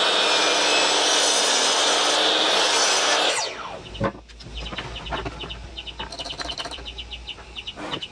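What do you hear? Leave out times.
Makita sliding miter saw cutting through wooden boards: its motor and spinning blade make a steady loud whine mixed with rasping cutting noise.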